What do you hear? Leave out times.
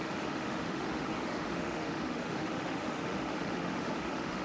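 Steady drone of a car driving at an even speed, the engine and tyre noise heard from inside the vehicle.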